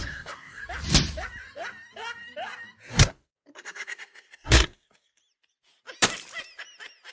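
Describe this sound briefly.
Staged fist fight.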